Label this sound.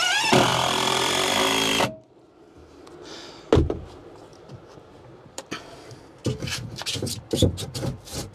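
power drill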